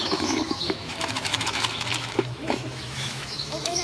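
Small birds chirping on and off in the background, with a rapid run of light clicks about a second in.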